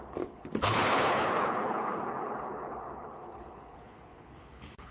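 A single loud gunshot about a second in, echoing in the indoor range and dying away over the next couple of seconds. It follows the fading echo of an earlier shot, with two light clicks just before it.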